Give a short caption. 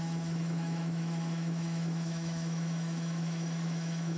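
Steady whine of a desktop CNC router's DC spindle motor running as the bit carves lettering into a wooden board.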